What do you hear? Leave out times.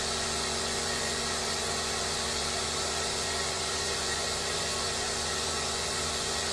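Milking parlour machinery running: a steady, unchanging hum and hiss from the milking machine's vacuum system, with no breaks or changes.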